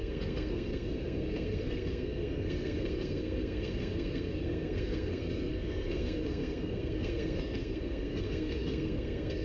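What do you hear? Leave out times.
Freight train of covered hopper cars rolling past.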